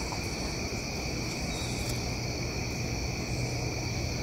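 Steady outdoor night chorus of crickets: several continuous high trills at different pitches, unbroken, over a faint low hum.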